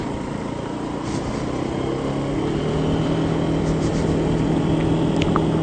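Honda Dio scooter's engine running under way, with road and wind noise, getting gradually louder over the second half.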